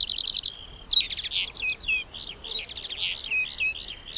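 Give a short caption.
Eurasian skylark singing: one long, unbroken stream of rapid, quickly changing high trills, chirps and whistles with no pause.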